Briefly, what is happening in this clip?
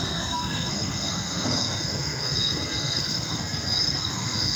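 Crickets chirping steadily and faintly, over a low hum, with a few sharp clicks and knocks scattered through.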